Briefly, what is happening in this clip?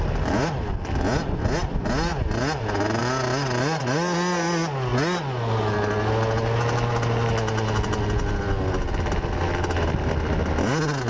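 Motocross bike engine heard close up from the handlebars while riding, revving up and down through the gears, with the throttle snapped shut and reopened a few times.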